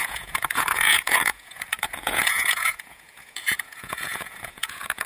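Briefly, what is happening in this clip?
Crabs crawling over an underwater camera in a crab trap: dense, irregular clicking and scraping of shells and legs against the housing, swelling and easing in waves.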